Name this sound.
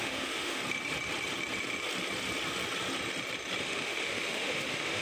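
wood lathe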